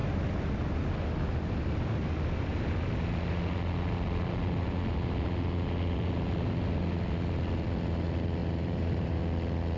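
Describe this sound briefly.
Piper Super Cub's piston engine and propeller droning steadily in flight.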